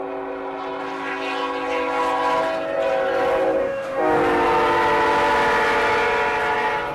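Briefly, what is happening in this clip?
A GE diesel locomotive's air horn sounds a chord-like blast, breaks briefly.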